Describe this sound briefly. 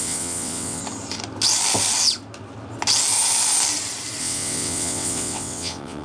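A handheld electric power tool working on an engine's cylinder head, run in repeated short bursts. Each burst spins up to a high whine and winds down again.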